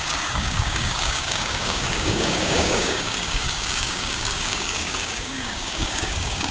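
Wind buffeting the microphone over the steady wash of surf on a beach, with faint voices in the background.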